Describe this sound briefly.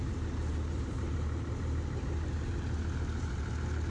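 A large engine running steadily at idle with a deep, even drone that does not change. Faint voices sound in the background.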